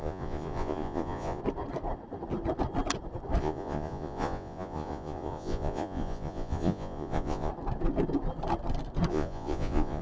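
JR West 521 series electric train running along the track, heard from inside at the front: a steady rumble of wheels and running gear with many irregular clicks and knocks.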